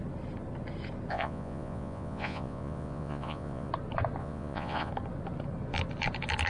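Small clicks and crackles of a thin plastic cup and plastic bottle being handled while milk is poured into the cup. There is a sharper click about halfway through and a quick run of clicks near the end.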